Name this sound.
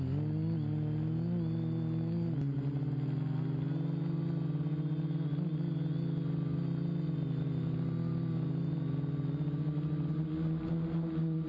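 multicopter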